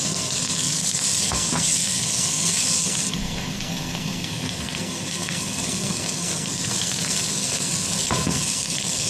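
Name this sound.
frying meat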